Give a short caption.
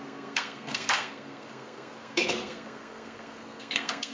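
Kitchen handling sounds: scattered sharp knocks and clatters of a stainless-steel tray and pot being set down and moved, over a steady low hum.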